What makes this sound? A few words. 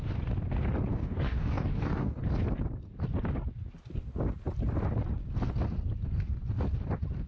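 wind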